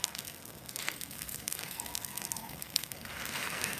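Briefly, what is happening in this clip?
A pile of dry leaves and dead weeds burning, giving off an irregular run of sharp crackles and pops from the flames.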